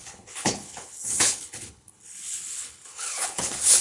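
Stiff sailcloth and double-sided seam tape being handled, rustling and crinkling in several short bursts.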